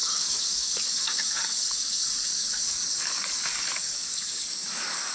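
Steady, high-pitched chorus of insects, with a few faint clicks and rustles.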